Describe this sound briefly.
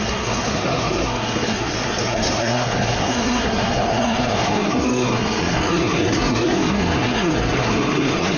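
Running sound inside a Seoul Metro 4000-series train car fitted with a Mitsubishi GTO VVVF inverter. Steady wheel and rail noise.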